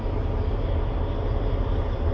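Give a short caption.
Scania P truck's diesel engine idling steadily, heard from inside the cab.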